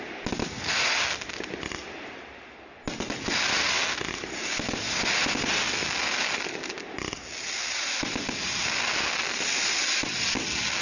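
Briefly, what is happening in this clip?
A 118-shot, 30 mm-calibre consumer fireworks compound cake firing shot after shot.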